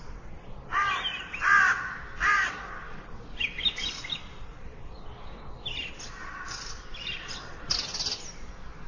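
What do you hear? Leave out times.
Wild birds chirping and calling.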